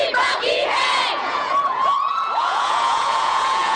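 Concert crowd cheering and screaming, many high voices at once: scattered shouts at first, then many voices holding one long scream together over the second half.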